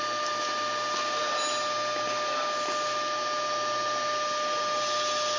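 Steady electric hum of a Nankai 50000 series Rapi:t electric train standing at a platform: a constant tone with overtones over a low hum. Near the end a chime of xylophone-like notes starts.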